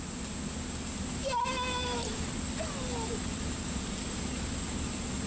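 A woman's high-pitched, drawn-out "Yay!" of praise to a dog, once, about one and a half seconds in, over a steady low background hum.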